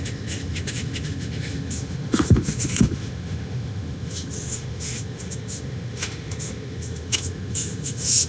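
Wooden parts being handled on a workbench: two sharp knocks about two and two and a half seconds in, then light scraping and rubbing as freshly glued wooden pieces are pressed into place.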